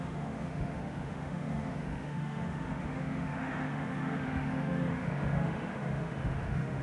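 Steady, low engine drone of a motor running at a constant pitch, with a faint swell partway through.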